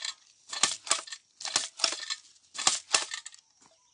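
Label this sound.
jab planter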